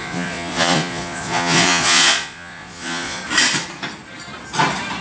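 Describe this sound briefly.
Dishes clinking and knocking together as plates are shifted about in a kitchen cupboard: a string of separate sharp clinks.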